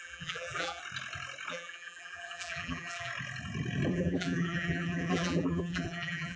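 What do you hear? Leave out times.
Tractor engine running while its rear-mounted backhoe digs into brush.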